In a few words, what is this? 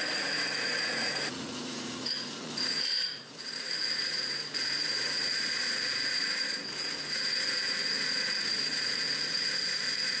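power tool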